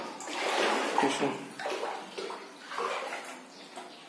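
Floodwater sloshing and splashing as someone wades through a flooded room, a surge of water noise with each stride, about once a second.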